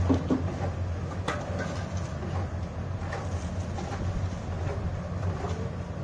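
A steady low hum with a few sharp knocks, the loudest about one and a half seconds in.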